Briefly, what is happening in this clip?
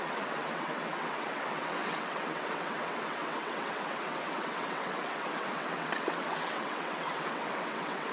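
Shallow rocky river running through pocket water and riffles: a steady rush of water, with a few faint short ticks now and then.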